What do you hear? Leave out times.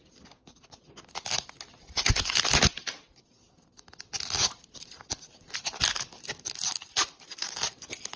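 Plastic wrapper layers being torn and peeled off a Miniverse toy capsule ball in a series of short rips.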